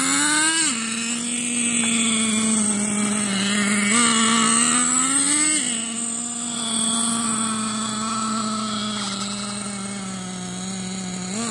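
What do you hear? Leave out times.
Radio-controlled truck's motor running with a steady buzzing tone that rises and falls in pitch several times as the throttle is worked.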